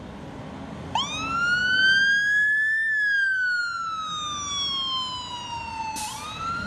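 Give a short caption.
Fire engine turning out on an emergency call: its engine rumble builds.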